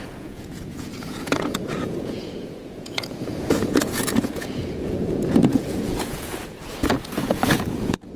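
Hard plastic clattering and knocking, about four sharp knocks, as a plastic bait box and its lid are handled and the box is set into a portable cool box. Underneath is a steady low background rush.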